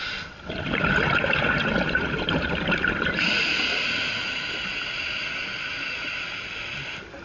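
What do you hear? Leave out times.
Scuba regulator breathing heard underwater: a stretch of bubbling exhaled air.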